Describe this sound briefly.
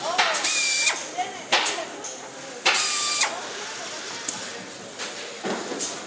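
Pneumatic air tools on a pinball assembly line: several short bursts of compressed-air hiss, two of them with a steady whine from the tool, over background factory chatter.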